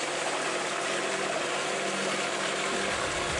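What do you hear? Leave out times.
Water of a shallow rocky creek flowing and rushing steadily.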